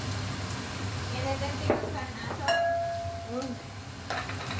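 Vegetables sizzling in a wok as they are stir-fried with a spatula, with three sharp clanks of the spatula against the wok; the middle one rings on for about a second.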